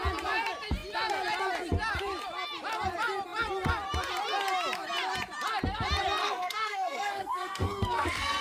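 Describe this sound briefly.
A group of people shouting and cheering excitedly over one another, with scattered low thumps.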